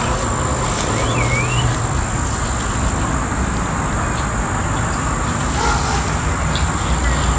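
Outdoor ambience of a steady, high-pitched insect trill, typical of crickets, over a low rumble on the microphone, with a short chirp about a second in.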